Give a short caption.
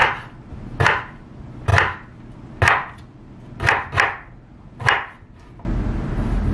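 Chef's knife chopping washed kimchi on a wooden cutting board.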